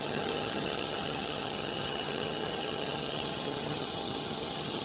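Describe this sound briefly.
Turbofan engines of an IndiGo Airbus A320-family jet running at taxi power as it rolls past.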